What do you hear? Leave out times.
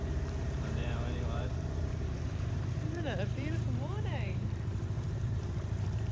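Small outboard motor running at a steady cruising speed as it pushes an inflatable dinghy across the water, a constant low drone.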